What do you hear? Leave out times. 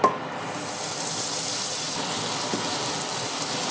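Food frying in oil in a pan, a steady sizzling hiss that jumps in level at several cuts between shots.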